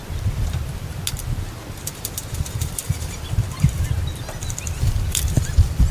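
Two sharp cracks about four seconds apart, with scattered lighter clicks, over a steady low rumble of wind and handling on a body-worn action camera.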